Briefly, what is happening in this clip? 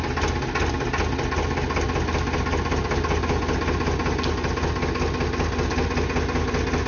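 Powertrac 439 Plus tractor's diesel engine running steadily.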